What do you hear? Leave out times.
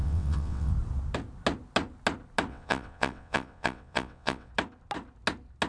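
Hammer driving nails into a playhouse roof.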